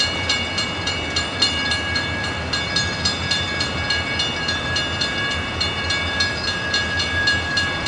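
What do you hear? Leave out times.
Conrail diesel freight locomotives approaching at the head of a freight train: a steady rumble of the engines and of wheels rolling on the rails, holding at an even level.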